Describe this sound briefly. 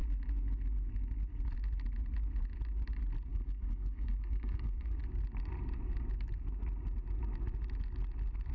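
Mountain bike rolling fast over a dirt singletrack: heavy wind rumble on the bike-mounted camera's microphone and tyre noise on dirt, with frequent small rattles and clicks from the bike over the bumps.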